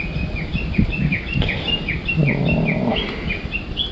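A wild animal's high call: short notes that each fall in pitch, repeated about three times a second. A brief low sound comes about two and a half seconds in.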